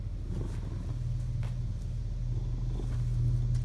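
A ginger Korean shorthair cat purring steadily close to the microphone, a low continuous rumble, with a few faint clicks.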